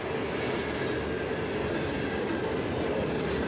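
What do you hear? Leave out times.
Freight train of covered hopper cars rolling past close by: a steady rumble of steel wheels on rail with clickety-clack from the wheels passing over rail joints.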